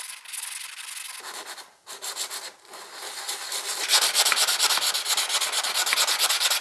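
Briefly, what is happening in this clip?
Quartzite stone rubbed by hand on fine-grit sandpaper: quick back-and-forth scraping strokes.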